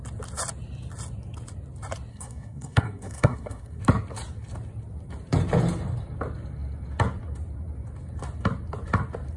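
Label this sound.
basketball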